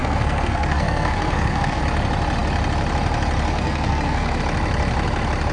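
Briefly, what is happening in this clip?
International dump truck's diesel engine, which the owner believes is a DT466 with mechanical fuel injection, idling steadily just after its first start following years of sitting. It sounds like it's running really good.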